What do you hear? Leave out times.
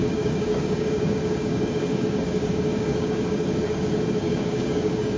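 Steady cabin drone of an Airbus A340-600 airliner with its Rolls-Royce Trent 500 engines running: an even rush of noise with a constant hum and faint higher whines, unchanging throughout.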